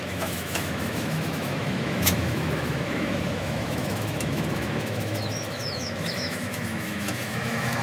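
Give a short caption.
Outdoor background: a steady low hum of distant traffic, with a small bird chirping a few times and a few faint sharp clicks.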